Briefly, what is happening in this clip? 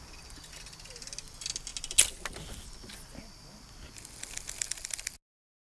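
Knocks and handling noise from a kayak and fishing gear over a low rumble of wind on an action-camera microphone.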